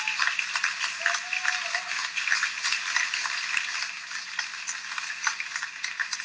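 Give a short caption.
Audience applauding.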